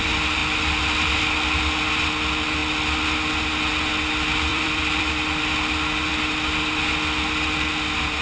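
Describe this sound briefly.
Kreidler two-stroke moped engine running at a steady cruising pitch, with low wind rumble on the microphone.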